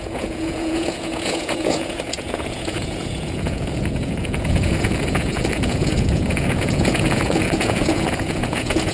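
Mountain bike riding fast down a dirt singletrack: tyres rolling over dirt and roots, with the chain and frame rattling and wind buffeting the helmet-mounted microphone. It gets louder toward the end as speed builds.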